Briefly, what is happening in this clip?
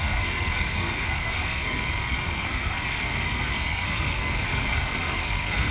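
Yamaha WR250X's single-cylinder four-stroke engine running while under way, with wind noise over the microphone.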